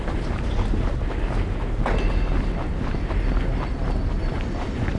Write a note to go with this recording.
"Sunday transect NW in Torino in the time of COVID19": Soundwalk, Chapter CLXIV of Ascolto il tuo cuore, città. I listen to your heart, city, Sunday, March 28st 2021. One way walk to a borderline “far destination”: a transect direction NorthFirst day of summer hour on 2021. One year and eighteen days after emergency disposition due to the epidemic of COVID19. Start at 2:22 p.m. end at 3:33 p.m. duration of recording 01:11:10. The entire path is associated with a synchronized GPS track recorded in the (kmz, kml, gpx) files downloadable here: